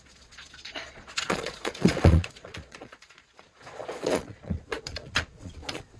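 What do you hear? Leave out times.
Footsteps on gravel and the irregular knocks and scrapes of camping gear being handled.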